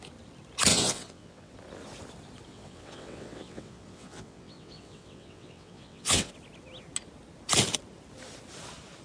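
Three sharp cracks, about half a second in, then around six and seven and a half seconds in, over a quiet outdoor background with faint bird chirps between them.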